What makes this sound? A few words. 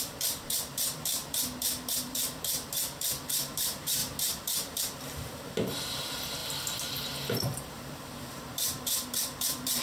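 wire brush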